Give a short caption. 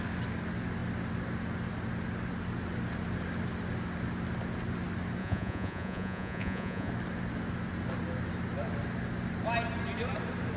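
A steady low hum runs throughout, with people's voices talking at times.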